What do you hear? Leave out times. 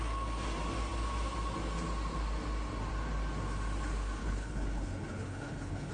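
A train running on the line, with a steady high-pitched whine over a heavy low rumble.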